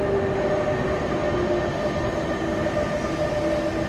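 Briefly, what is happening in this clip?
Passenger train rolling slowly along an underground platform, squealing steadily in several held tones.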